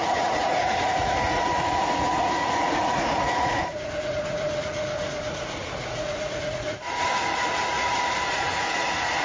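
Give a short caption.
Handheld hair dryer blowing steadily on a dog's wet fur, a steady whine over the rush of air.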